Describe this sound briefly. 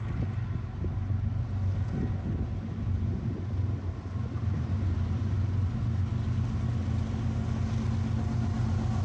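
CSX freight train's diesel-electric locomotives running as they come up and pass close by: a steady low engine drone that grows louder over most of the stretch.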